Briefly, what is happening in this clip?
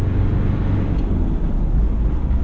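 Toyota Land Cruiser Prado LJ78 on the move, heard from inside the cabin: the four-cylinder turbo diesel drones steadily under road noise.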